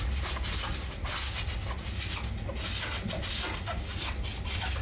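Damp sponge scrubbing across ceramic wall tiles and dried grout joints, in quick rubbing strokes about two or three a second, wiping off the excess grout.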